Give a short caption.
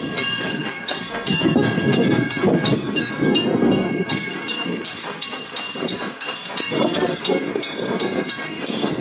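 Steam locomotive No. 11 working toward the listener with a rhythmic exhaust beat.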